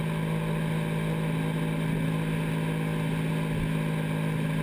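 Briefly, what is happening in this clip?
Engine of the onboard road vehicle at speed.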